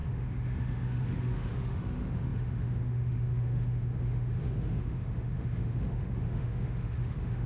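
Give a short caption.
Steady road noise heard inside a car cruising at motorway speed: a continuous low drone of engine and tyres.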